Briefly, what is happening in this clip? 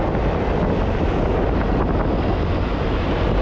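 Wind rushing over the microphone of a moving motorbike, with the engine running steadily underneath.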